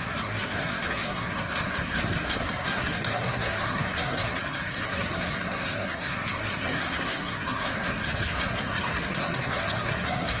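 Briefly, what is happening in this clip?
Diesel engine of heavy earthmoving equipment running steadily.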